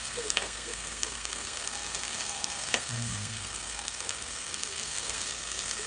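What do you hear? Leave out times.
Beef steak and sliced meat sizzling on a hot grill pan, a steady hiss, with a few sharp clicks of metal tongs against the pan.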